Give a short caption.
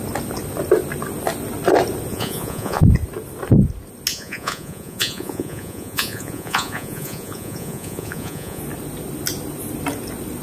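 Close-up sounds of a person eating rice and fish curry by hand.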